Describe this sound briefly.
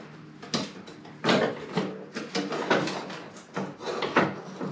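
Irregular clunks, rattles and scrapes of hands handling a snow blower's sheet-steel frame and engine deck.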